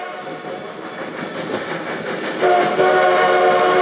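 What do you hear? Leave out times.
Steam locomotive's chime whistle sounding two long blasts for a road grade crossing.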